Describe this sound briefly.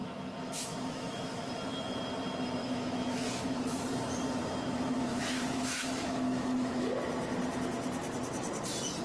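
Diesel-hauled freight train approaching and passing close by. The locomotives' engine drone grows steadily louder.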